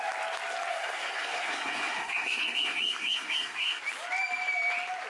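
Audience applauding, with a run of about eight quick rising-falling whistled chirps about one and a half seconds in and a long held cheer near the end.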